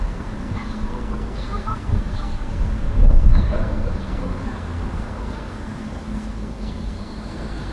from/behind window, Mladinska, Maribor, Slovenia - spring, woodpecker
16 March 2014, 10:04